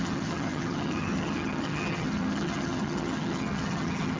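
A small motor humming steadily at a low pitch.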